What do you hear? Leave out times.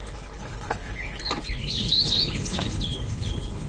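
Small birds chirping now and then.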